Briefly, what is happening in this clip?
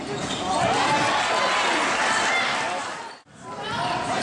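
Live gym sound from a basketball game: a ball bouncing on a hardwood floor, with crowd and player voices echoing through the hall.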